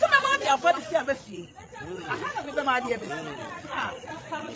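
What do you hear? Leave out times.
People talking, voices overlapping in chatter.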